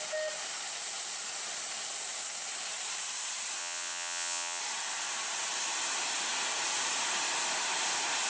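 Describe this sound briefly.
Rebuilt Bulleid Light Pacific steam locomotive 34046 Braunton's safety valve blowing off in a steady loud hiss.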